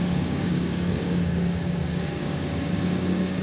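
Brisk spark plug on an ignition test rig, sparking rapidly across its gap in a steady buzzing crackle. It is driven by a standalone ECU at an engine speed of about 4,500 RPM.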